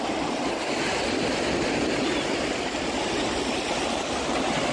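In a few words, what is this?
ocean waves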